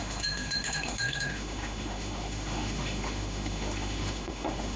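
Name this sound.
spoon stirring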